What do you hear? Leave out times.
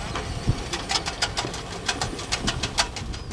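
Birds calling in the open.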